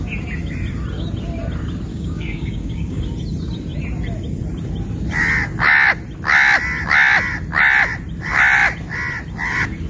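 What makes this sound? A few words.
crow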